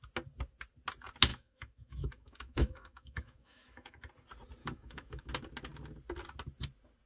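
Irregular sharp plastic clicks and knocks as a key puller grips and works the up-arrow keycap off a Corsair K63 mechanical keyboard until the keycap pops free of its switch.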